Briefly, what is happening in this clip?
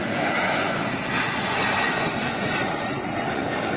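Twin jet engines of a FedEx Boeing 767 freighter at takeoff power, climbing out: a dense, steady jet noise with high whining fan tones that slowly drop in pitch.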